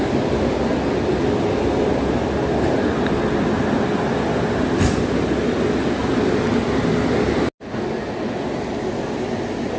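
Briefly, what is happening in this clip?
Steady loud hum and rumble of a passenger train beside the platform, the Duranto Express's LHB coaches.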